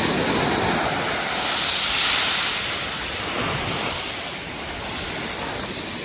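Small sea waves breaking and washing up a sandy beach in a steady surf wash, swelling about two seconds in and easing by the middle.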